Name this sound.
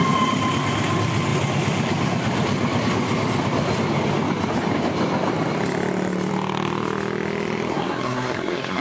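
passenger train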